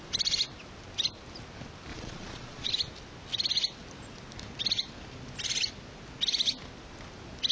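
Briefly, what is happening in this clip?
Bird calls.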